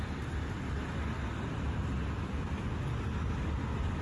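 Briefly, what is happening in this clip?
Steady outdoor background noise, a low rumble under a faint hiss, with no distinct event standing out.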